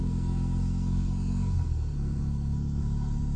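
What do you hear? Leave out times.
Harley-Davidson touring motorcycle's V-twin engine accelerating hard to change lanes and pass a car.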